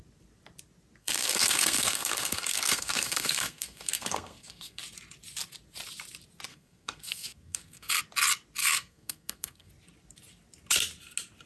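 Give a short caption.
Crinkly plastic packaging of a PEZ candy dispenser and a PEZ candy wrapper being handled and torn open, in long spells of crackling rustle with short pauses.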